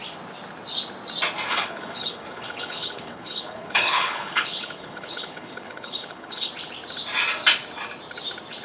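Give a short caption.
Stainless steel bench scraper scraping across a steel flat-top griddle in about half a dozen separate strokes, pushing cooked shrimp off the surface.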